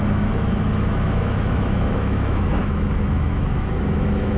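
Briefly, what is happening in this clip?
KTM 890 Duke GP's parallel-twin engine running steadily on the open road, with wind and road noise, as the bike gathers a little speed.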